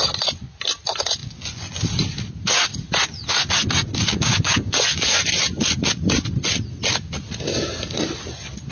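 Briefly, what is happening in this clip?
Gloved hands rubbing and scraping at a rough stone block, clearing grit from a carved hollow. There are many small irregular scratches and clicks.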